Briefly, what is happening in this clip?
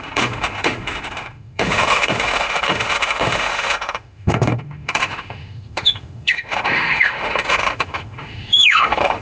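Hammer tapping on metal bolts set through a plywood board: many sharp metallic knocks in quick runs, with short pauses between them.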